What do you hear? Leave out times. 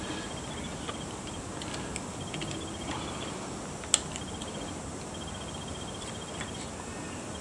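A few sharp, scattered clicks of small steel pocket-knife parts being handled and pressed together over brass assembly pins while the back spring is set under tension. Behind them an insect trills in short, repeated bursts.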